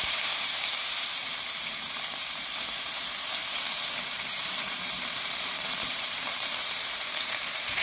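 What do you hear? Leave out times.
Korean BBQ flanken-cut beef short ribs sizzling steadily on the nonstick grill plate of an Aroma electric grill.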